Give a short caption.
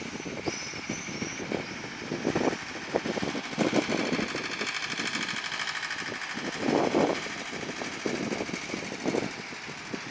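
Inland cargo barge's diesel engine running as the barge passes close by, with irregular low buffeting from wind on the microphone.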